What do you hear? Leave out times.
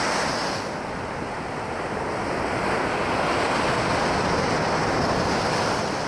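Storm waves breaking against a concrete seawall and washing over the embankment.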